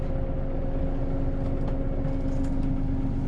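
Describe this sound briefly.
Scania L94UB single-decker bus moving off under power.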